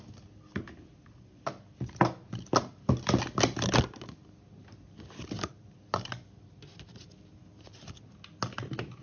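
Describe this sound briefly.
Speed Stacks plastic cups being stacked and unstacked by hand on a stacking mat: quick runs of light plastic clacks and taps, with short pauses between the runs.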